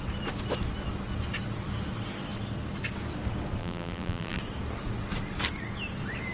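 Outdoor ambience: a steady low hum with scattered small clicks and taps, and a couple of short bird chirps about five and a half seconds in.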